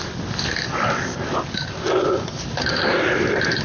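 Irregular rustling and scuffing with a few small clicks and knocks: a person moving on marsh grass while handling and positioning a tripod.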